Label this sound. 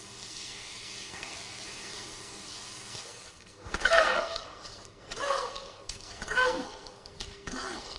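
shovel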